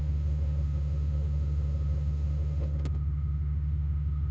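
A BMW 760Li's electric rear roller sun blinds run with a thin, steady motor whine that stops with a click about two and a half seconds in. Underneath is the car's steady low idle rumble.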